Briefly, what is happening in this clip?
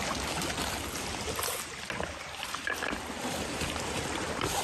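Small waves lapping on a stony lakeshore.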